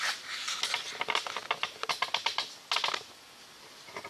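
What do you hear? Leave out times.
Handling noise.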